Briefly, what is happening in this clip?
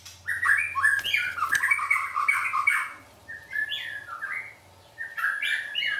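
White-rumped shama (murai batu) singing.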